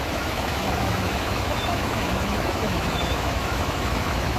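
Steady road and vehicle noise with engines running, a continuous rumble and hiss with a low hum underneath. A few faint short high chirps come through about two and three seconds in and again near the end.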